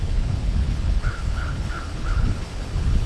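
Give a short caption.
Crows cawing in runs of short, harsh calls.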